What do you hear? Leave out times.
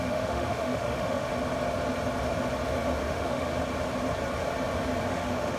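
Pellet grill's combustion fan running with a steady, even hum while the grill holds temperature.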